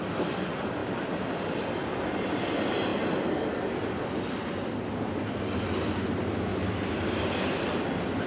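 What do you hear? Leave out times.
Double-stack intermodal freight train passing close by: the steady rolling rumble of loaded container well cars' wheels on the rails, continuous and loud.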